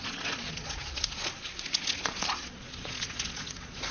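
Plastic packaging crinkling and rustling in short, irregular crackles as a diamond painting canvas is unwrapped.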